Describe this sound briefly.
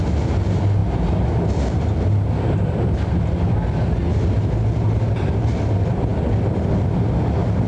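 Tram running along its track: a steady low rumble of wheels and running gear on the rails, with scattered faint clicks from the wheels.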